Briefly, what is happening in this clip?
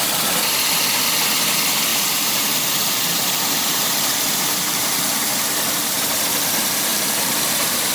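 Scharmann HeavyCut 3.3 CNC horizontal boring mill running with a steady mechanical whir and hiss.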